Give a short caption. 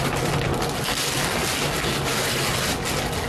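Plastic packaging crinkling and rustling in irregular bursts as a t-shirt is pulled out of its bag.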